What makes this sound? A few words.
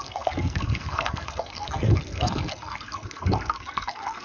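stream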